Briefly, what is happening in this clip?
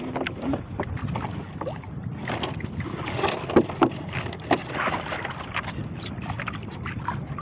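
Water splashing and irregular knocks and clatter as a fishing net is paid out over the side of a small boat into the sea, with wind on the microphone.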